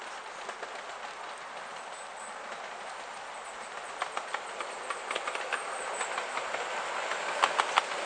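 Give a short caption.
Miniature steam locomotive 5806 in GWR livery approaching and running past close by with its passenger cars, its wheels clicking over the rail joints.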